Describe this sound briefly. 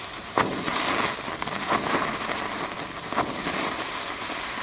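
A small class 2 firework fountain with spinner ejection (Comet Sternkreisel) burning.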